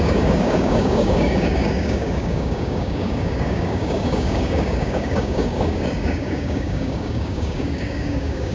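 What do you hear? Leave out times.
Freight cars, mostly covered hoppers, rolling past close by at speed: a steady, loud rumble of steel wheels running on the rails.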